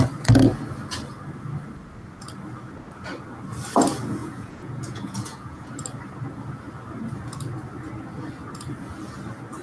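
Scattered faint clicks and taps over a steady faint room hum, with a louder double knock about half a second in and another sharp knock near the middle.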